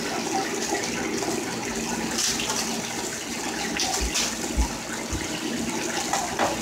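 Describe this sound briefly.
Stir-fry sauce simmering in a cast-iron skillet, a faint steady bubbling hiss. A few sharp clicks and scrapes come from a spoon stirring against the pan.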